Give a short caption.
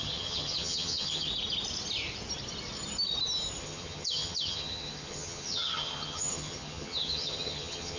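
Several songbirds singing at once in a dawn chorus, with many overlapping high chirps and quick trills.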